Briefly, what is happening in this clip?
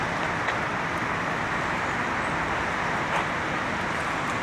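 Steady rain hiss, with scattered sharp ticks now and then.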